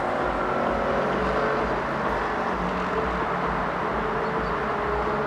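Steady engine noise with a few faint whining tones that drift slightly in pitch.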